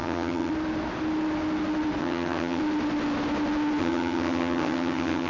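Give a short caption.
PKP Intercity electric locomotive and its train passing close by along the platform. A steady humming tone slowly drops in pitch over the rumble of the wheels and running gear.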